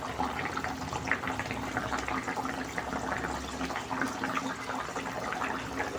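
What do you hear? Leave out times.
Curry gravy bubbling at a simmer in a kadai over a steady low hum, while a metal spatula stirs the dhoka pieces.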